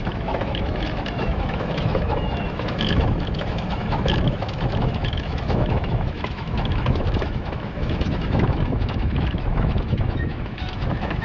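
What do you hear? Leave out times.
1920 Albert Barnes 4-4-2 fifteen-inch gauge steam locomotive running along the track, heard from the footplate: a steady running rumble with frequent irregular clicks, and wind buffeting the microphone.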